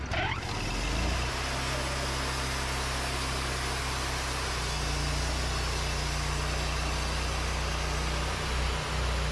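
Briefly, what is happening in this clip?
Wood-Mizer hydraulic portable band sawmill: the engine idles.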